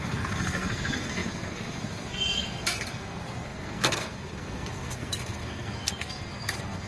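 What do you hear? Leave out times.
Road traffic noise: a steady low rumble of vehicle engines.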